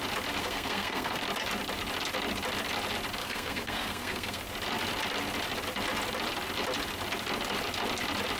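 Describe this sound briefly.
Steady rain tapping on window glass: an even hiss of many small drop ticks that holds throughout without a break.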